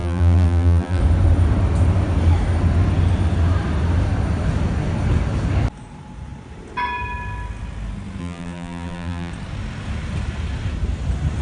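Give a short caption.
Tram rumbling past close by in an underground station, a loud low rumble.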